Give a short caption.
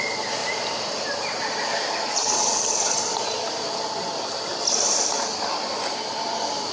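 Steady forest insect chorus.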